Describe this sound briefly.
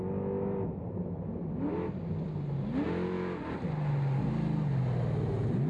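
Off-road race truck engines revving hard as the trucks accelerate past, the pitch climbing and dropping again and again through gear changes.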